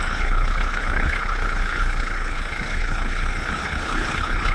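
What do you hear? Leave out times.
Go-kart engine running steadily at racing speed, heard from a camera mounted on the kart, over a heavy low rumble.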